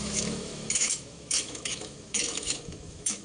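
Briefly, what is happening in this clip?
Clams being stirred in a metal pot of broth.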